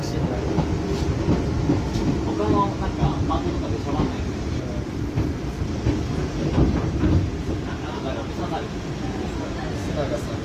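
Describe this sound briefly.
Fujikyu Railway train running on the rails, heard from inside the passenger car: a steady rumble with the wheels clicking over rail joints, the clicks thinning and the sound easing as the train slows into a station.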